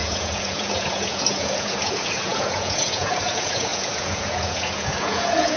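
Steady faint hiss of a building lobby's background noise, with a low hum underneath.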